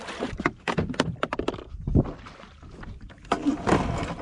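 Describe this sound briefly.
Wind buffeting the microphone and water slapping against a small boat's hull, with scattered knocks.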